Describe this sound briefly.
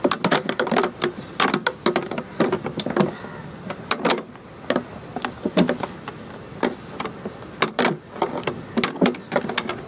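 Live prawns flicking and flapping on a wet plastic sheet, making an irregular patter of quick taps and wet slaps.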